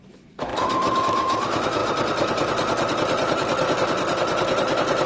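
Brother CE1100PRW computerised sewing machine stitching through paper. It starts about half a second in with rapid, even needle strokes over a motor whine that steps up in pitch a second later as it speeds up, then drops as it stops at the end.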